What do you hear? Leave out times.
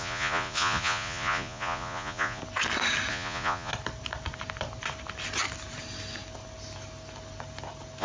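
Fingernail picking and scratching at a planner sticker to lift it off the paper page, with soft crinkling and scattered small ticks and taps. A faint steady hum runs underneath.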